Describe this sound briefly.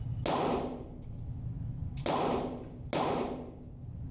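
.22 Walther GSP target pistol shots, five in all, each with a ringing echo tail.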